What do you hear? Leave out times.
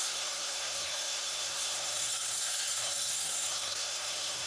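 Hitachi angle grinder with a cut-off disc running at speed and cutting through a white ceramic thermocouple protection tube. A steady motor whine sits under a gritty grinding hiss that rises and falls as the disc works through the tube.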